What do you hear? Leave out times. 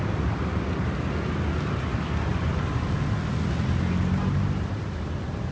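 Slow road traffic on a wet road: car engines running and tyre hiss on wet asphalt.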